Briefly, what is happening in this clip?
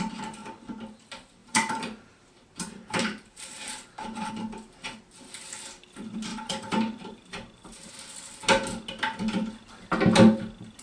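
Irregular clicks, clinks and knocks of a ceramic toilet cistern and its plastic and metal fittings as its fixing bolts are nipped up onto the pan.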